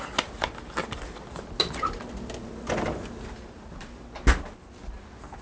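Light clicks and knocks of kitchen items being handled on a counter, with one heavier thump about four seconds in.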